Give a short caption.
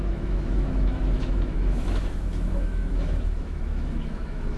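Scania OmniCity double-decker bus on an N230UD chassis, with a rear-mounted five-cylinder diesel, driving along, heard from inside at the front of the lower deck.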